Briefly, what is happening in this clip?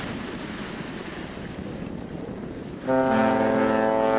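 Wind buffeting the microphone over open water.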